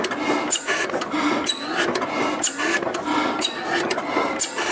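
Fetu-Defize slide-valve stationary gas engine running slowly. Its mechanism clicks and clatters in an even cycle of about one beat a second, each beat a sharper clack with a brief high squeak.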